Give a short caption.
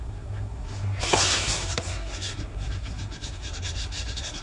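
Watercolour brush strokes brushing faintly across paper.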